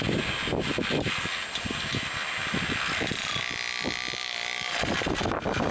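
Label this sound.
motorcycle engine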